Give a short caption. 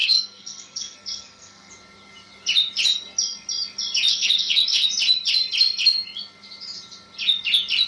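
Ciblek (bar-winged prinia) singing.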